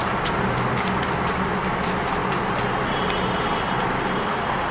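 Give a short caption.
A deck of cards being shuffled by hand: many small, irregular card clicks over a low steady hum.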